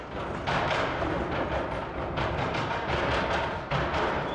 Rijeka, Zamet, SportVenue, temporary sitting